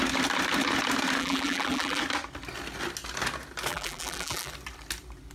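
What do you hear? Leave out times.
Nuts poured from packets into a large plastic jar, rattling down onto the nuts already inside.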